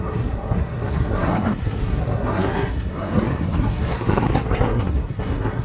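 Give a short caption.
Wind rumbling on the microphone of a skier moving downhill, with irregular swells of hiss and scrape from skis turning on packed, groomed snow.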